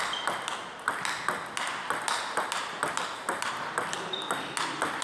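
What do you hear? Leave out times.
Table tennis balls clicking off bats and tables in a quick, irregular patter, with rallies on several tables overlapping. A few short high squeaks sound among the clicks.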